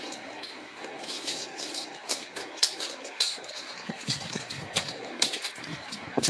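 Small plastic toy blocks clattering as they are picked up and dropped into a clear plastic zip pouch: a string of irregular light clicks and rattles.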